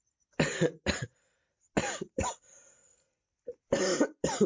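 A man coughing hard several times, in three pairs of coughs about a second and a half apart.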